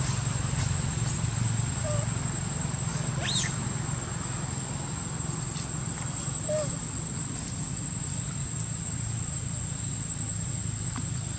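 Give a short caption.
Steady high-pitched drone of forest insects, with a low steady hum underneath.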